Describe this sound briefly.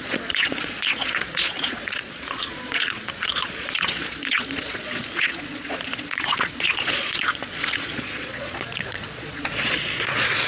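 Close-up sounds of a man eating rice and curry with his fingers: chewing and lip smacking, with many sharp, irregular clicks.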